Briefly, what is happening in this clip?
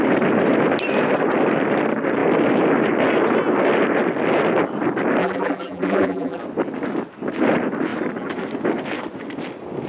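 Wind buffeting the microphone in uneven gusts.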